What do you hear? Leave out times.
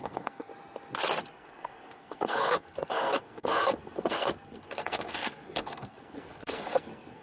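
Thin steel plates and 3D-printed plastic excavator boom parts being handled and fitted together: irregular metallic clicks, taps and short scrapes in several clusters.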